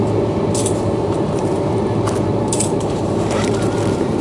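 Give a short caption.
Steady shop hum with scattered small clicks and clinks.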